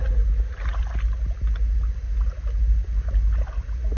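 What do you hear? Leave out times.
Steady low rumble on the microphone with a few short knocks and light splashes from an aluminium landing net being worked in shallow water around a released carp.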